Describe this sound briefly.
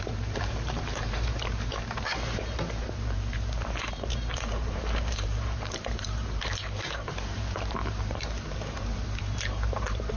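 Close-miked chewing and biting of flaky salted egg yolk puff pastry: irregular crisp crackles and mouth clicks through the whole stretch, over a steady low hum.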